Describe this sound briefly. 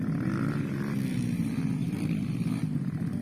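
Several dirt-track trail and motocross motorcycles running on a dirt circuit, their engines revving up and falling back over and over as they ride the track.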